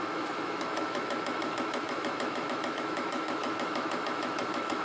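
A clear plastic chocolate-bunny mold full of liquid chocolate being tapped rapidly on a granite countertop, about eight quick knocks a second starting about a second in, to bring air bubbles up to the surface. A steady machine hum runs underneath.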